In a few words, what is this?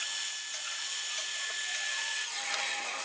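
metal lathe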